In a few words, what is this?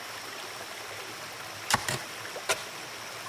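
knocking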